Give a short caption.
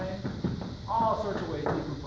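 Dance shoes tapping and sliding on a hard ballroom floor in quick, irregular steps during Balboa footwork, with a person's voice over them.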